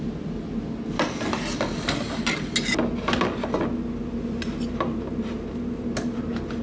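Steel knife and fork clinking and scraping against a bowl while cutting a steak: a quick cluster of sharp clicks and scrapes in the first half, then scattered single ticks, over a faint steady hum.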